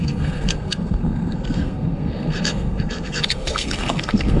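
Wind buffeting the microphone in a steady low rumble, with scattered sharp clicks and rustles, a cluster of them about three and a half seconds in.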